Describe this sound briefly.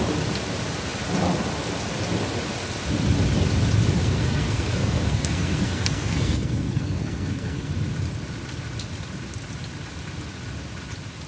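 Heavy rain falling on trees and foliage.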